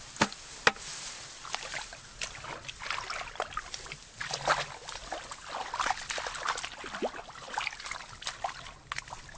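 Hands and feet splashing and sloshing in shallow muddy water, with irregular small splashes and squelches as mud is worked by hand. Two sharp knocks about half a second and half a second in are the loudest sounds.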